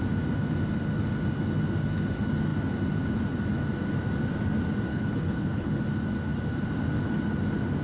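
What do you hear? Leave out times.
Steady cabin noise of a jet airliner on its landing approach: a deep, even rush of engine and airflow, with a thin steady whine above it.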